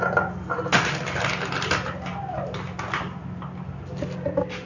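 Kitchen handling noise: a steel mixing bowl being moved and scraped on the counter, with a rustle about a second in and scattered light clicks and clinks.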